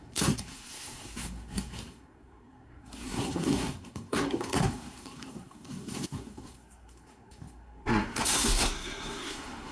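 Cardboard shipping box being cut open and unpacked: a knife slitting the packing tape, flaps pulled open and the contents rustled. Scattered sharp clicks and knocks run through it, with a louder stretch of scraping or tearing near the end.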